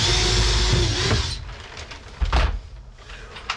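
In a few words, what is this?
drill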